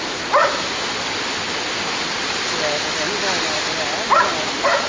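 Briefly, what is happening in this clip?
Steady rush of a shallow stream running over stones.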